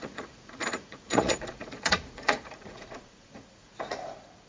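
Key going into the lock of a round metal doorknob and turning: a run of metallic clicks and rattles, loudest in the middle. A softer scrape follows about three and a half seconds in, as the knob is turned to open the door.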